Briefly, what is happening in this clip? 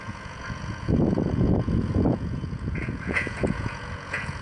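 Kubota M6040 SU tractor's four-cylinder diesel engine running steadily under load while pulling a disc plough through a dry rice field. Several loud low rumbling buffets of wind on the microphone break in over the engine sound.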